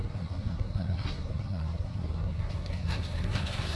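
Truck engine idling steadily with a low hum while it slowly backs a trailer, with a few brief rattles on top.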